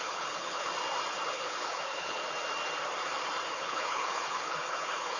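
Handheld hair dryer blowing steadily, a constant rushing with a thin high whine.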